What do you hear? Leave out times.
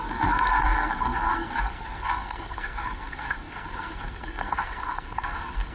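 Creek water heard underwater through a submerged camera: muffled crackling and gurgling with scattered small clicks.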